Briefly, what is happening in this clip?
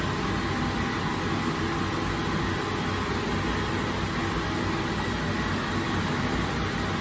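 Steady mechanical hum and rush of a bakery's revolving bread oven running.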